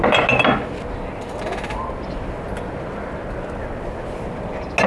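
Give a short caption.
A small metal spoon clinking against metal kitchenware, in two quick bursts of a few taps each with brief ringing.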